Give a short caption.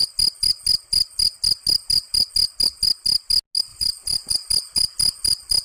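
Field cricket (jangkrik sawah) calling.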